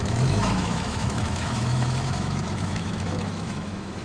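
Boat engine idling with a steady low hum, easing off a little near the end.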